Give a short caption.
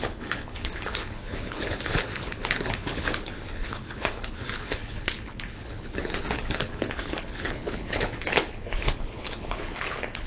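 Black cotton hoodie fabric rubbing and rustling right against the microphone.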